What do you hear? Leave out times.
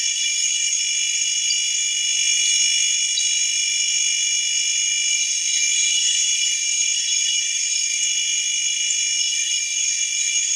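A high-pitched drone of several steady tones over a hiss, with no low sound at all and a few faint ticks.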